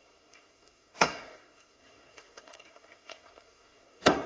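Two sharp knocks, one about a second in and one near the end, with faint light ticks between them. The last knock is a telephone handset set down on a wooden desk.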